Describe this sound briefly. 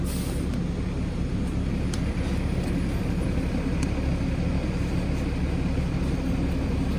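Nova Bus LFS city bus heard from inside the cabin.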